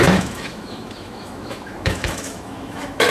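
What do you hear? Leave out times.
Washing-machine motor parts handled on a workbench.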